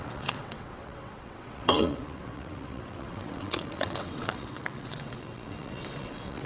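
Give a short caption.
Spiky husk of a Ri6 durian being cut and pried apart by hand: scattered cracks and clicks as the rind splits along its seams.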